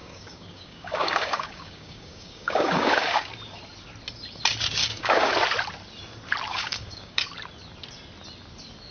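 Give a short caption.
Water splashing and sloshing in about a dozen short, irregular bursts, with trickling between them, as the caught bream are handled in the water.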